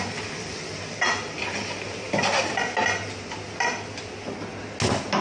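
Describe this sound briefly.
Wooden spatula stirring green chillies in a thick yogurt masala in a non-stick kadhai.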